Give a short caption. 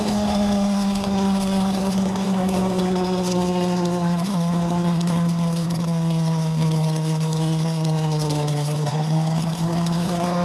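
Motorcycle engine running steadily while riding.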